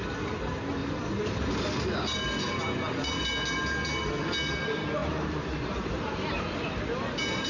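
Red heritage street tram passing close by on its rails, its warning bell rung several times in the middle of the stretch and once more near the end, each ring held for a moment. Crowd chatter runs underneath.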